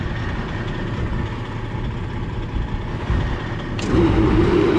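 Steady low rumble. About four seconds in, a switch clicks and the electric motor of a peanut conveyor starts up and runs with a steady hum, followed by a second sharp click about a second later.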